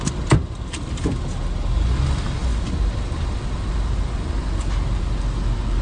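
Car engine and road rumble heard from inside the cabin as the car pulls forward, the low rumble growing a little louder after about two seconds. Two sharp clicks about half a second in.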